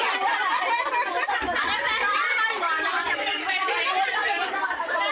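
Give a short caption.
Several people talking at once: overlapping conversational chatter, with no other sound standing out.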